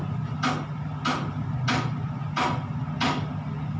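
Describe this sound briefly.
Steady electrical machinery hum inside a tower crane cab.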